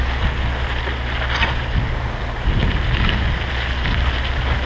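Steady low rumble of wind buffeting a bicycle-mounted camera's microphone, with tyre noise as the bike rolls over a gravel path, and a faint click about one and a half seconds in.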